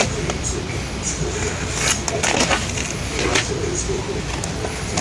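Vinyl LPs and picture discs in clear plastic sleeves being handled and shuffled: plastic rustling with a few sharp taps and clicks as the records are lifted and set against one another, the loudest about two and a half and three and a half seconds in.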